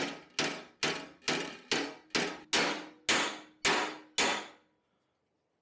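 Panel hammer striking a steel Lambretta legshield against a dolly held on the back side: about a dozen ringing metallic clangs at roughly two a second, getting a little louder, stopping about four and a half seconds in. It is the sound of beating out a dent pulled in by an over-tightened floorboard screw.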